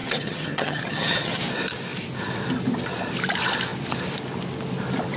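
Steady water and boat noise aboard a small open boat at sea, with a few small clicks and knocks scattered through it.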